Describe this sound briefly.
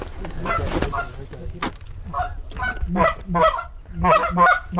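Canada goose honks and clucks: loud, rapid strings of short notes in several runs with brief breaks, some notes sliding in pitch.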